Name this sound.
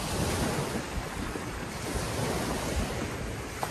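ocean waves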